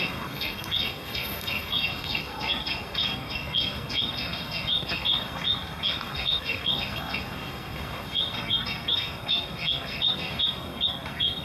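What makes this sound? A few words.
bird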